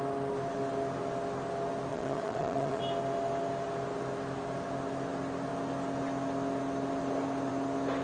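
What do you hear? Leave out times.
Steady mechanical hum from the moored ferry's machinery running at the berth, a drone of several held tones at an even level.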